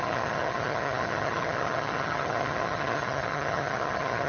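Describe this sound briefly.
Milling machine running steadily, its gear cutter cutting a tooth into a brass wheel blank, with a steady low motor hum under the cutting noise.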